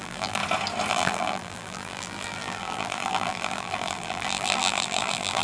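A knife scraping scales off a fish in quick rasping strokes: a short run about half a second in, then a longer, louder run in the last couple of seconds.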